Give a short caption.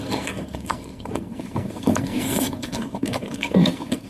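Metal spoons clinking and scraping against bowls as several people eat noodles, with slurping and chewing.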